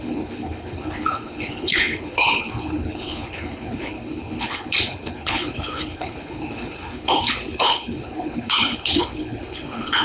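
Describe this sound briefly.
Close-up eating sounds: irregular wet clicks and smacks of chewing.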